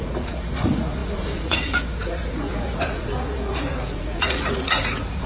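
Spoon and fork scraping and clinking on a dinner plate while eating, with a handful of short sharp clinks, the loudest two about four and four and a half seconds in.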